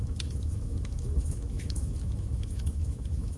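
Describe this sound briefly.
Wood fire burning in a fireplace: a steady low rumble of flames with frequent irregular crackles and pops from the burning logs.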